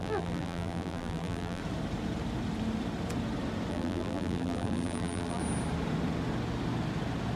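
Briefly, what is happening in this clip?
Road traffic: a queue of cars moving slowly through an intersection, a steady hum of engines and tyres.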